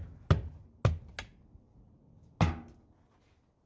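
Sharp taps on a hard surface, about five at an uneven pace, the last with a short ringing tail.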